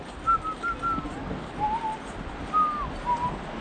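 A person whistling a loose tune of short, clear notes that slide up and down a little, over the steady rush of the stream.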